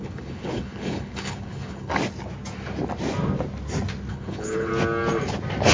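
A Holstein cow gives one short moo about five seconds in. Scattered knocks and rattles sound throughout, the loudest just before the end.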